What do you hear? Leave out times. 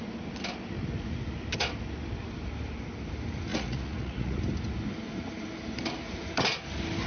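About nine sharp knocks at uneven intervals, over a steady low rumble.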